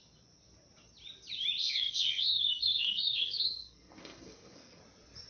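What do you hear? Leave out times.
Ultramarine grosbeak (azulão) singing.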